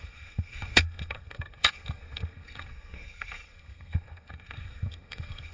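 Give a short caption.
Skis sliding and scraping over snow at speed, with repeated sharp knocks and clatters from bumps and pole plants.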